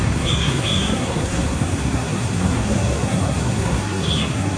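Outdoor ambience: a steady low rumble with a few short, high bird chirps, about half a second in, near one and a half seconds, and a quick falling pair near the end.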